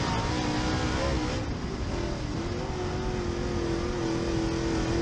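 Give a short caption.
Super Late Model race car's V8 engine heard from inside the car.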